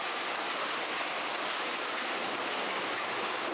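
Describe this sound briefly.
Vertical sauce-sachet packing machines running together: a steady, dense mechanical clatter with fast ticking and hiss.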